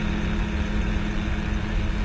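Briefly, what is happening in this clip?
Gyroplane engine and pusher propeller running steadily in flight, a constant drone mixed with heavy wind rush over the open cockpit.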